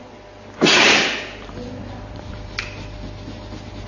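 A short, sharp puff of breath close to the microphone about a second in, loud and fading over about half a second, then a single light tap about two seconds later.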